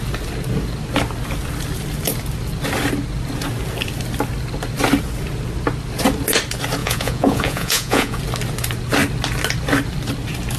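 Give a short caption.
Fingers pressing and kneading soft butter slime studded with foam beads, giving scattered crackles and sharp little pops.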